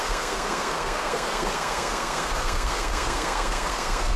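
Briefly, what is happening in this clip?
River water flowing steadily, a constant rushing hiss.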